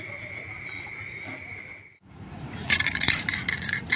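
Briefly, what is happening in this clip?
Crickets chirping with a steady, slightly pulsing high trill.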